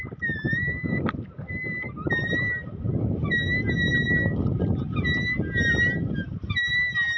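Wind and water noise on a small boat out on a lake, with a string of short, high squeaky notes repeating every half-second or so and growing busier near the end.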